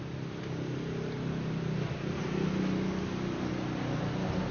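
Steady low machine hum, with a slight shift in pitch about two seconds in.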